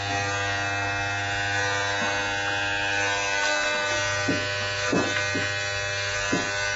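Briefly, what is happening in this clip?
Corded electric hair clippers running with a steady buzz.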